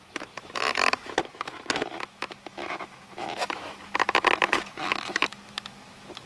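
Handling noise from a hand-held camera being moved around among the bridge's beams and gears: irregular scraping and rustling bursts with sharp clicks, settling down for the last couple of seconds, over a faint steady hum.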